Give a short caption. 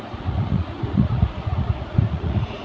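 Low, irregular rumbling and muffled bumps of handling noise on a handheld phone's microphone, with a few faint high clicks.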